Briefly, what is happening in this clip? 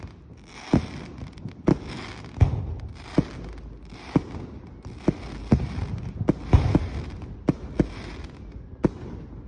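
Display fireworks going off in a steady barrage.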